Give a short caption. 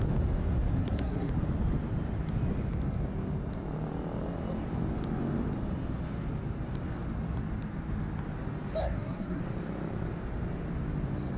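Engine and road noise from a moving vehicle in heavy traffic.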